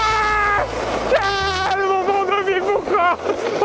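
A man's long, excited shouting: one held yell at a steady pitch, then a string of drawn-out, wavering cries.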